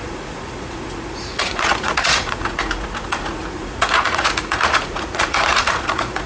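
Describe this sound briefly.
Typing on a computer keyboard: irregular bursts of keystrokes separated by short pauses.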